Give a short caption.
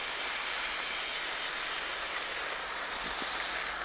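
Cars driving on a snow-covered road: a steady rush of tyre and road noise.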